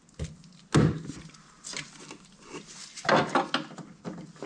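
Pliers and a gloved hand working on a snowmobile's oil line, fitting a hose clamp in place of a zip tie. A faint click, then a sharp click about a second in, the loudest sound, then light rubbing, and a cluster of clicks and rubbing near the end.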